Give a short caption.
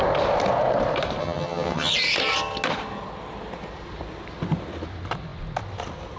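Skateboard wheels rolling on concrete.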